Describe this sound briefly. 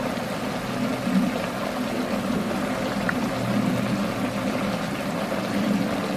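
Pork belly and eggs simmering in a pot of dark braising sauce, the liquid bubbling steadily.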